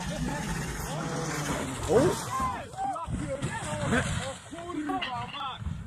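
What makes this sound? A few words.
car engine, crowd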